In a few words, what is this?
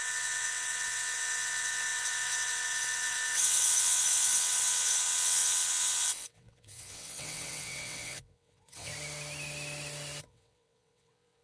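power tool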